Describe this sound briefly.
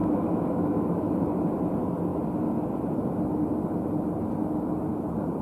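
Twin turbofan engines of an RCAF CC-150 Polaris (Airbus A310) running at taxi power: a steady jet drone with a low hum that slowly fades as the aircraft taxis away.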